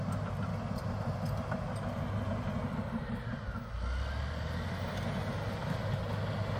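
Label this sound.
bulldozer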